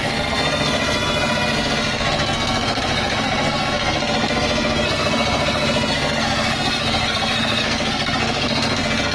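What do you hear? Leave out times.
Large sawmill band saw running steadily while green logs are fed through its blade, a constant mechanical drone with a steady hum and no breaks.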